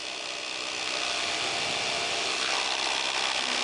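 Paramotor engine and propeller running steadily in flight, mixed with wind noise, slowly getting louder.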